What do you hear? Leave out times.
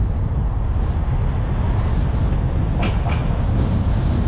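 Steady low rumble of a car on the move: road and wind noise.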